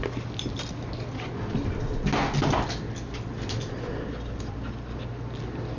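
A corgi playing fetch with a toy: scattered light clicks and rustling, with two loud sharp sounds close together about two seconds in.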